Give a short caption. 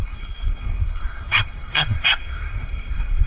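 Wild turkeys calling.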